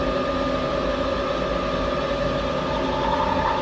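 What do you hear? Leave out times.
CNC milling machine's spindle running steadily while an end mill cuts machinist wax, with a steady hum of several tones.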